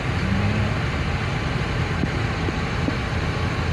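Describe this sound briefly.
Steady low rumble and hiss inside a stationary car with its engine idling, broken by a few faint clicks.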